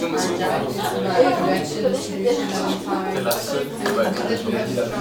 Quartier des Bruyères, Ottignies-Louvain-la-Neuve, Belgique - A course of english
In the Jacques Leclercq classes, a course of english, we are here in a case of practical studies.